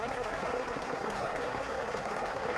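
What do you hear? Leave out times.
Steady mechanical whirr of a Super 8 film projector running, with a fine rapid clatter from the film transport and a constant hum.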